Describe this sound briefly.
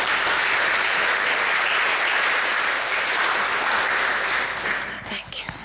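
Audience applauding.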